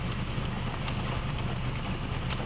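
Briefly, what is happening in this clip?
Hail and rain pelting a vehicle's roof and windshield, heard from inside the cabin as a steady din with scattered sharp ticks, over the low hum of the engine idling.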